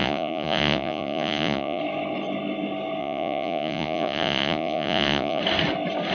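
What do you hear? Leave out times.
Sewing machine running steadily as it stitches a fabric strip.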